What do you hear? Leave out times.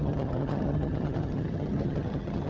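Wind buffeting the microphone of a camera mounted on a sport motorcycle riding at speed, with the engine's steady drone underneath.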